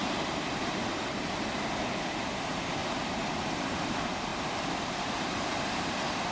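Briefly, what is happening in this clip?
Ocean surf breaking and washing up a sandy beach.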